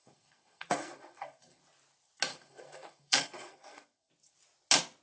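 A steel ladle knocking and scraping against a steel karahi while chicken and tomatoes are stirred, about six irregular clanks.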